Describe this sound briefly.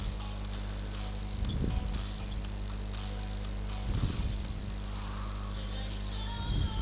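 Steady electrical hum and high-pitched whine of a computer recording setup's microphone line.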